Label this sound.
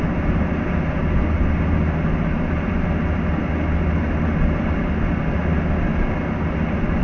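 background noise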